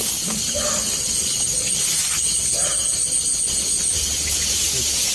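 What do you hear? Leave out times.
Night insects chirring steadily.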